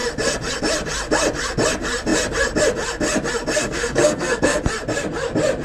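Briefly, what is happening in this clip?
A wooden-framed turning saw cutting a curve in a board by hand. It takes steady, even, long strokes, and the blade rasps through the wood without a break.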